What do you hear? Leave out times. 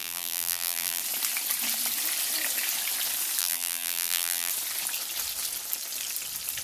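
Unbreaded chicken legs deep-frying in hot oil in a cast iron wok.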